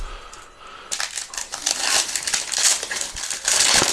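Foil wrapper of a Prizm football value pack crinkling as gloved hands tear it open, the crackling getting busier from about half a second in.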